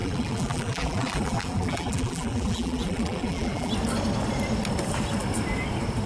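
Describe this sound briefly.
Honeybees buzzing steadily over an open hive.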